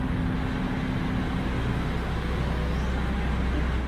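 Steady low rumble of a small passenger ferry's engines under way. A steady hum over it drops out about two seconds in.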